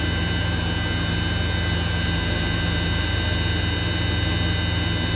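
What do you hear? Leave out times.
Steady drone of a helicopter heard from on board: a low hum under several constant high whining tones and a hiss, unchanging throughout.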